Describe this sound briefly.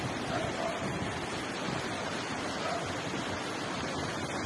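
Fast muddy floodwater rushing in a torrent: a steady, dense noise of flowing water.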